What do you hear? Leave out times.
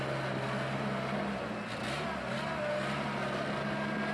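Gehl 4510 skid steer's Ford 2274E four-cylinder gas engine running steadily.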